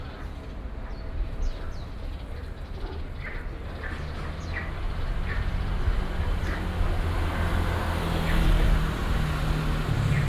in the Park, sound of the birds, Traffic sound, frog sings
9 April 2017, ~17:00